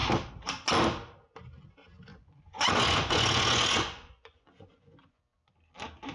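Makita cordless driver running in two bursts of about a second and a half each, driving 3-inch screws into a wooden board.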